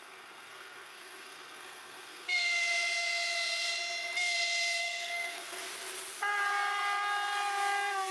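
VL11M electric locomotive sounding its horn as it comes past at the head of a freight train. Two blasts on one pitch start about two seconds in, then a longer blast on a different tone whose pitch drops slightly as the locomotive passes. Under it is the growing rumble of the train on the rails.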